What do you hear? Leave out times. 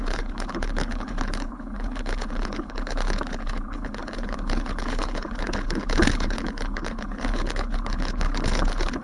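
Bicycle ridden over a rough grassy path, heard from a camera mounted on the bike: a steady rumble of tyre and wind noise with frequent small knocks and rattles from the bumps.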